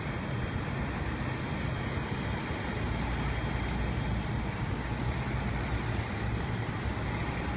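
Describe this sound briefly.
Steady city street traffic with vehicle engines running.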